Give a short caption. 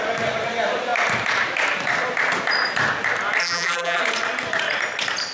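A basketball bouncing over and over on a hardwood gym floor, with the voices of players and spectators echoing in the large gym.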